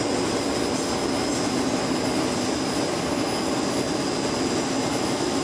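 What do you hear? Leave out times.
YJF-70-1600L LDPE blown film extruder line running: a loud, steady machine noise of motors and blowers with a high steady whine.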